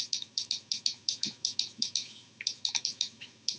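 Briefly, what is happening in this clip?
Rapid clicking at a computer.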